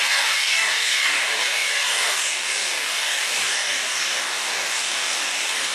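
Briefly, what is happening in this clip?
Conrail diesel-hauled coal train, two locomotives leading a string of loaded hoppers, rolling toward the listener: a steady noise of engines and wheels on rail.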